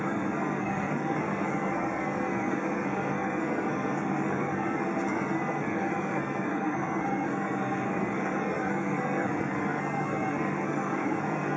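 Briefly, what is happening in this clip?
Cabin noise of a Boeing 777-200 on approach, heard beside the wing: a steady rush of airflow with the hum of the GE90 turbofans and a few low steady tones.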